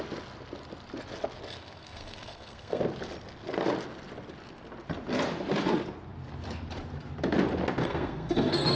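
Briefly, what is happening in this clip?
Clear plastic wrapping rustling and crinkling as a heavy air impact wrench is pulled out of it.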